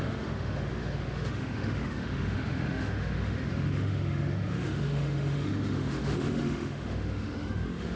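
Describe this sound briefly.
Toyota 79 series LandCruiser engine running at low revs, rising and falling as the 4WD crawls up a steep rock slope.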